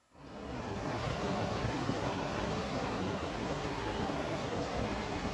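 Steady rush of ocean surf breaking on a beach, cutting in abruptly about half a second in after near silence.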